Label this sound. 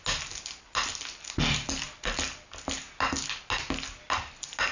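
potato masher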